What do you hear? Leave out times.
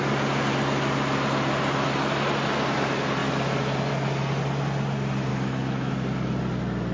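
Engine of a lifted Jeep Cherokee XJ pulling under load up a dirt track, a steady engine note growing louder as the vehicle approaches.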